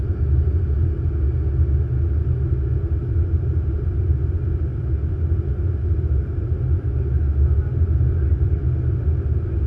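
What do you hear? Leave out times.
Steady low rumble of flight-deck noise in an Airbus A380 cockpit on approach, the airflow and engine noise holding even with no change in pitch or level.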